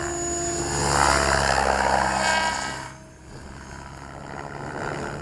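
Radio-controlled 3D helicopter flying aerobatics: a steady rotor and motor whine with shifting pitch, loud for the first three seconds, then dropping away sharply and coming back more faintly.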